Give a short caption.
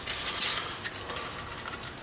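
Stiff insulating slot papers being handled and pushed into the steel slots of an electric motor stator, with irregular crisp scrapes, rustles and clicks as the paper drags through the slots.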